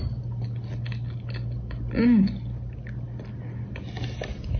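A person chewing a mouthful of soft wheat-biscuit cereal soaked in milk, with small wet clicks of the mouth. About two seconds in comes a short hummed 'mm' from the eater.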